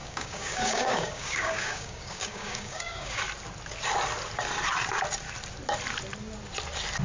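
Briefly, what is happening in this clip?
A spoon mixing raw mutton with sliced onions, tomatoes and spices in a steel pressure-cooker pot. It makes faint, irregular wet squelching and scraping, with scattered clicks of the spoon against the pot.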